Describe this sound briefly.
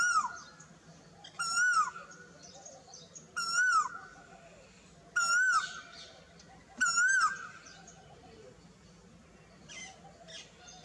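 Male Asian koel giving its loud advertising call.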